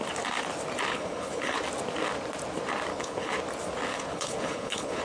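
Pringles potato crisps being chewed, a run of soft crunches about every half second. Near the end comes a short rising vocal sound.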